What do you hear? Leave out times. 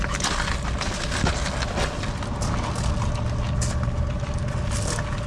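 Large plastic nursery pots being shifted over gravel: irregular knocks, scrapes and crunches.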